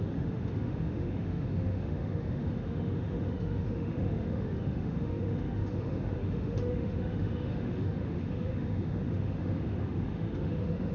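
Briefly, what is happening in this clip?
Jet airliner cabin noise on final approach, heard from a window seat over the wing: a steady rumble of engines and airflow with a thin, even hum running through it.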